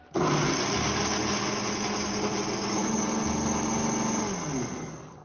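Electric mixer grinder (mixie) grinding coconut pieces with sugar and a little water. The motor starts abruptly just after the start and runs loud and steady. Near the end it is switched off and winds down, its pitch falling.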